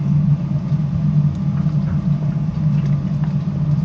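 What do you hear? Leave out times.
Battered chicken pieces deep-frying in a stainless-steel electric fryer: hot oil bubbling and sizzling steadily over a steady low hum, with scattered light clicks of metal tongs.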